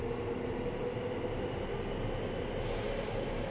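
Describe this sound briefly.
Inside a Seibu 6000 series aluminium-bodied electric train with an unrenewed Hitachi GTO-VVVF drive: the motor tone rises slowly and steadily as the train picks up speed, over the running noise of wheels on rail.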